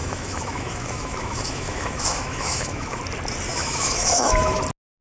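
Steel ladle stirring a thin, watery fish-and-pointed-gourd curry in an aluminium pot: faint wet sloshing, with a louder scrape against the pot about four seconds in. The sound drops out completely for a moment just before the end.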